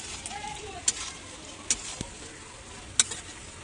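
A metal spatula scrapes and knocks against a kadai about once a second as a thick jackfruit-and-potato masala is stirred and fried down, with a faint sizzle underneath.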